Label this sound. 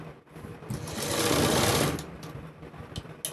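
sewing machine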